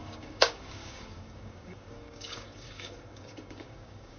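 Milk poured from a cup into a blender jar of whole strawberries, a soft liquid pour and splash. Near the start there are two sharp clicks about half a second apart.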